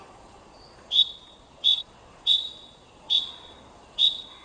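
Six short blasts of a whistle at an even pace, about three-quarters of a second apart, each a flat high tone with a sharp start, calling the tempo for group squats.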